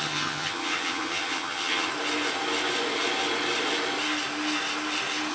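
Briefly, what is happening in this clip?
Belt grinder running, with the edge of a CPM 154 stainless steel knife blade held against a quarter-inch small contact wheel to grind a Spanish notch at the plunge line.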